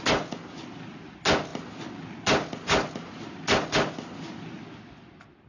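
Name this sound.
rifle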